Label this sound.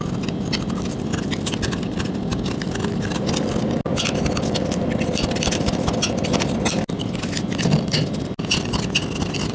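knife whittling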